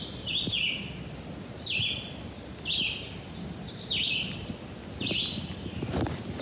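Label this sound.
squirrel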